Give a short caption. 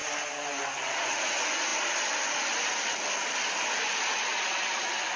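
Engines of a twin-engine propeller airplane running at high power, close by, a loud steady engine noise with no breaks.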